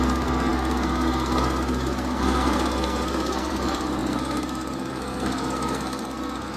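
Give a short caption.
Diesel engine of a Caterpillar E120B hydraulic excavator running steadily as it digs and swings soil.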